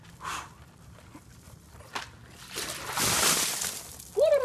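A bucket of ice water dumped over a person, pouring and splashing down for about a second and a half. A short falling cry at the cold follows right after.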